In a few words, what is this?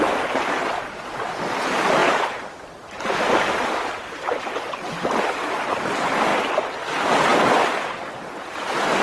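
waves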